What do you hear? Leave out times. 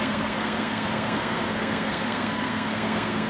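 Steady rain noise with a constant low hum running under it.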